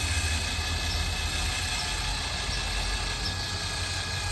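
Electric linear actuator running, a steady motor hum with a faint high whine, as it folds a welded steel TV mount arm and plate up.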